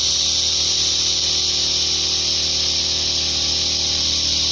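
Steady hiss of a water stream spraying from a blue washdown gun nozzle at full flow, fed by a Predator 1-inch gas water pump, with a faint steady low hum beneath.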